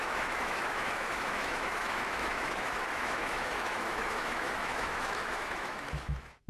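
Audience applauding steadily, stopping about six seconds in, followed by a few short low thumps.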